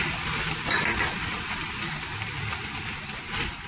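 Filled batter pancake frying in a lightly oiled nonstick pan with a steady sizzle. A quick cluster of sharp clicks comes about a second in.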